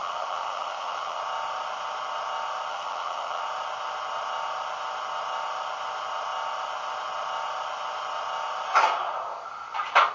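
Coastal DCC sound decoder in a model Class 20 diesel locomotive playing the engine's cold-start sequence through the model's small speaker: a steady whirring made of many pitched tones for about nine seconds, then two sharp clicks, after which the sound drops quieter.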